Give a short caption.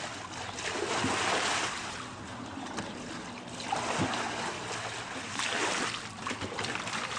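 Floodwater being bailed by hand with plastic buckets.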